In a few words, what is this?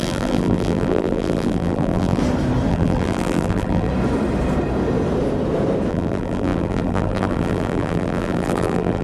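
freight train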